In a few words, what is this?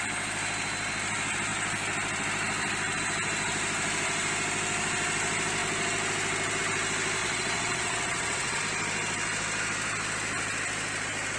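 tractor engine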